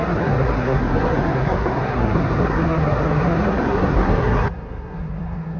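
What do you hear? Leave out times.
Waterfalls and water gushing from a hose pipe, a loud steady rush.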